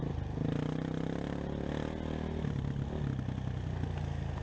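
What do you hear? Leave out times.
Honda CRF230F four-stroke single-cylinder dirt bike engine idling.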